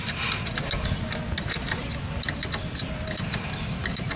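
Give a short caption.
Sharp, irregular metal clinks and taps of open-end wrenches on the bolts, spring bracket and diaphragm housing of an Airman air compressor's regulator as the diaphragm is being changed, with the compressor not running.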